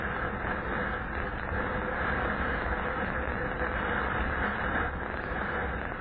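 Steady, muffled riding noise from a bicycle moving over packed snow: tyre rumble and wind on a camera mounted on the rider, with a faint steady hum underneath.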